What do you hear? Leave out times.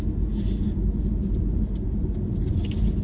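Steady low road rumble of a car in motion, heard from inside the cabin.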